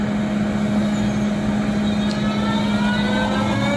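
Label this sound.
electric train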